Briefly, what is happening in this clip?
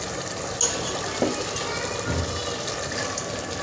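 Cut flat beans being added by hand to a pressure cooker of simmering gravy: faint bubbling and wet liquid sounds.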